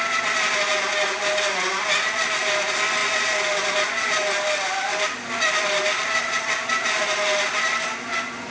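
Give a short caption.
Homemade bandsaw mill, a 3-teeth-per-inch band blade on 12-inch wheels belt-driven by a 1/3 hp HVAC blower motor, sawing slowly through a wooden block with a wavering whine.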